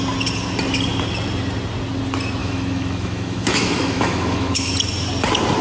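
Badminton rally: several sharp cracks of rackets hitting the shuttlecock, the strikes closest together and loudest near the end, with brief squeaks of sports shoes on the court floor over a steady low hum.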